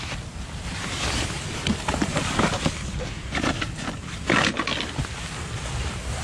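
Rustling and crinkling of tarp fabric and a plastic bag, with scattered light knocks, as someone pushes in under the flap of a tarp yurt and crawls inside. A brief louder noise comes about two-thirds of the way through.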